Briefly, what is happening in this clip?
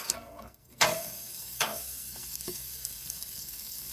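Ribeye steak sizzling on the steel grate of a barrel smoker over an open fire.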